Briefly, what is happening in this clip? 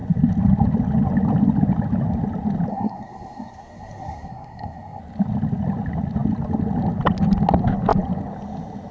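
Scuba diver's exhaled bubbles from the regulator, heard underwater.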